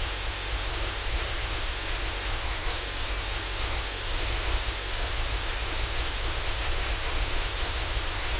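Steady, loud static hiss with a low hum beneath it.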